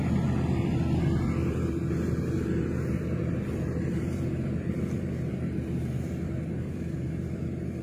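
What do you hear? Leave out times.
Zoomlion mini combine harvester's diesel engine and threshing machinery running steadily under load as it cuts rice.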